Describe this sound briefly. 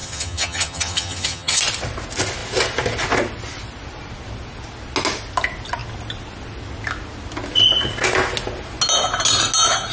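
Spoon clinking against a ceramic coffee mug and the mug knocking on the counter as coffee is made and stirred.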